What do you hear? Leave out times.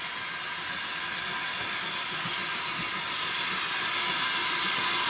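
GWR Avonside 0-4-0 saddle tank No. 1340 'Trojan' hissing steam as it runs up and passes with a carriage.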